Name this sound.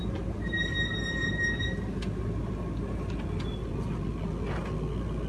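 machine hum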